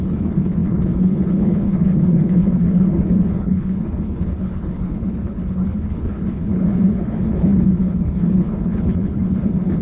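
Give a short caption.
Steady low rumble of an InterCity passenger coach running at speed, heard from inside the carriage: wheels rolling on the rails, swelling slightly a few times.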